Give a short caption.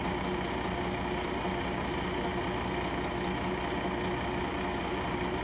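Diesel engine of an MCI D4000 coach, a Detroit Diesel Series 60 inline-six, idling steadily as heard from on board the bus.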